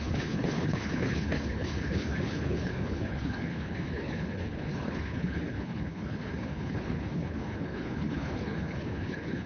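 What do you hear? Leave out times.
Freight train of open gondola wagons rolling past close by: a steady rumble of steel wheels with the clickety-clack of wheelsets over the rail joints, and a thin, steady high wheel squeal over it.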